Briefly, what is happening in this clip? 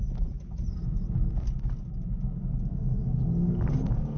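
BMW E36's M50B30 stroker straight-six running under way, heard from inside the cabin: a steady low drone.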